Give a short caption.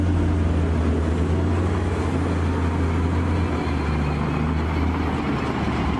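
Heavy diesel machinery running: a Shantui DH17 crawler bulldozer's engine holds a steady low note while pushing dirt.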